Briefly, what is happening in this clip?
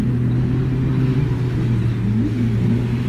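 Steady low drone of watercraft engines running offshore.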